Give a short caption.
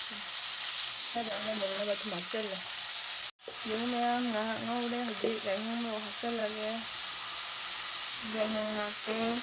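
Vegetables sizzling in a hot wok over a wood fire, with a steady hiss, while a metal spatula stirs and scrapes through them.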